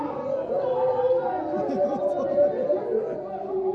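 Several voices of Tibetan lhamo opera performers at once, partly spoken and partly chanted, with some notes held for about a second.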